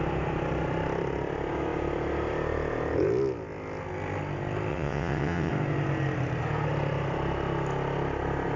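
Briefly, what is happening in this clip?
Small single-cylinder motorcycle engines running in gear.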